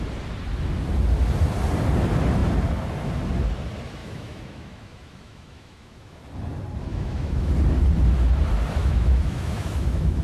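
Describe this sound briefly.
Heavy surf breaking against a rocky coast, with a deep rumble. It swells in two long surges.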